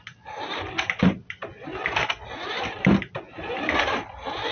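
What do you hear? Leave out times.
Toy remote-control car's small electric motor and plastic gears whirring in short stop-start bursts as it drives and turns on a smooth board. Two sharp knocks are heard among the bursts.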